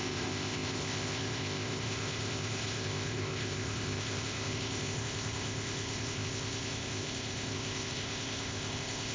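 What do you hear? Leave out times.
John Deere tractor diesel engine running steadily under load on a dynamometer.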